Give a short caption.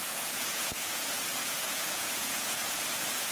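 Silverband Falls, a narrow waterfall dropping down a rock face onto rocks and a pool, giving a steady rush of falling water.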